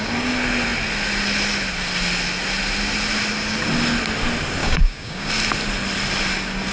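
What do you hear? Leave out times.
Jet ski engine running under way, its pitch rising and falling with the throttle and dropping off a few times before settling into a steady run, over rushing water and wind. A few sharp knocks cut through.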